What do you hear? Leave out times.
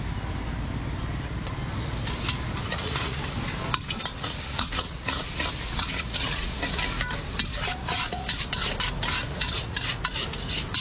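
Metal ladles and spatulas clinking and scraping rapidly against steel woks as fried rice is stir-fried, with food sizzling in the hot pans over a steady low rumble.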